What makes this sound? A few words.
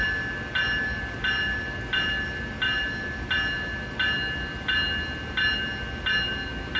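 locomotive bell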